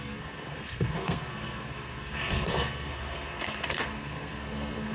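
A handful of small, sharp clicks and taps from small objects being handled close to the microphone, spread irregularly over a steady low hum.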